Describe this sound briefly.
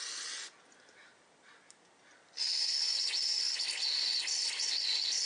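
Aerosol carburetor cleaner hissing out through its straw into a carburetor body: a short burst.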